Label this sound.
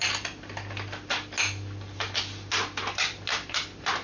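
cordless drill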